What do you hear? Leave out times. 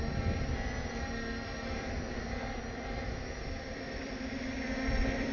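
Ao Sen Ma CG035 quadcopter's brushless motors and propellers buzzing in flight, in several steady tones that waver in pitch as the motors change speed.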